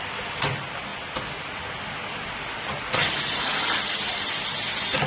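Bag-in-Box pouch filling machine at work: two sharp clicks about half a second in as the pouch spout is seated in the filling head, then a loud hiss from the filling head lasting about two seconds that starts and stops sharply, over a steady background hiss.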